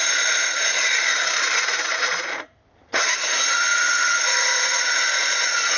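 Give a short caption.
Old Black & Decker circular saw running and cutting through a wooden board, its blade long overdue for replacement.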